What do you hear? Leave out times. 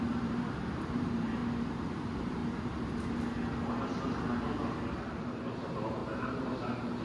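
700 series Rail Star Shinkansen train standing at the platform with its onboard equipment running.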